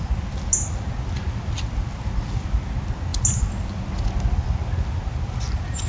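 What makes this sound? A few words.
songbird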